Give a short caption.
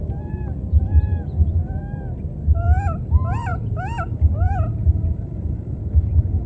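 Baby macaque crying.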